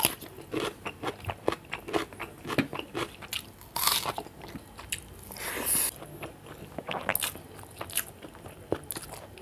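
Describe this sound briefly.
A man eating rice and fish curry by hand, with crunchy bites of raw cucumber: irregular crunches, chewing and sharp mouth clicks and smacks.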